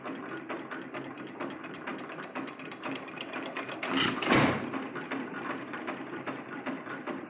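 2 1/2 hp Nelson Brothers Jumbo hit-and-miss engine running unloaded: its flywheels coast with a steady run of mechanical clicks, and one loud bang of a firing stroke comes about four seconds in.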